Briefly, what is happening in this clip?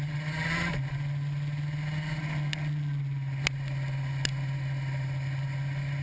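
Go-kart engine running steadily at high speed.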